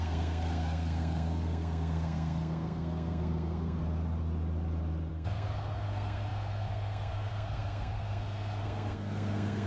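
Versatile 936 four-wheel-drive tractor's Cummins 855 six-cylinder diesel running steadily under load, pulling a seven-bottom moldboard plow through the ground. The engine tone changes abruptly about five and a half seconds in and again near the end.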